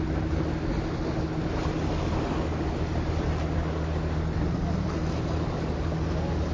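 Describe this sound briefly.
Small waves washing and splashing against jetty rocks, with wind buffeting the microphone.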